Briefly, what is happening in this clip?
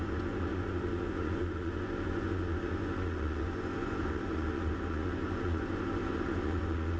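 Gyroplane engine and propeller droning steadily in flight, heard from on board over a heavy low rumble of wind.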